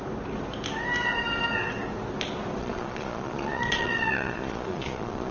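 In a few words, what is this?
monkey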